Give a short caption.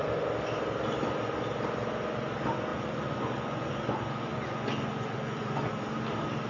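Steady mechanical hum, like an engine or machinery running, with several held tones, and a few faint knocks scattered through it.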